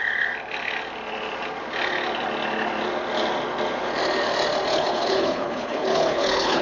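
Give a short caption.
Wood lathe running while a curved-shaft hollowing tool cuts inside a spinning wooden ball, taking light finishing passes to smooth the inner wall.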